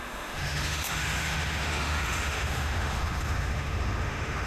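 A vehicle engine running steadily with a low rumble, with one sharp click about a second in.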